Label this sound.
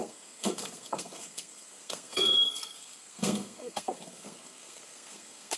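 fruit bunches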